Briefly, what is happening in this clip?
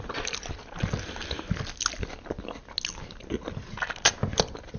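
Close-miked eating: a person chewing and biting food.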